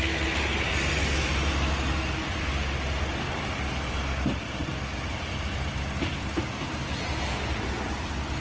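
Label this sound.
engine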